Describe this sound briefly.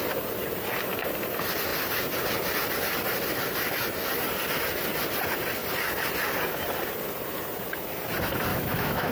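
Paper towel rubbed over a car's plastic inner door panel: soft wiping with a few light taps.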